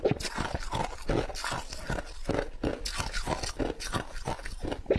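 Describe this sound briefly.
Close-miked crunching and chewing of freezer frost and crushed ice, dense and continuous, with a metal spoon scraping through the ice.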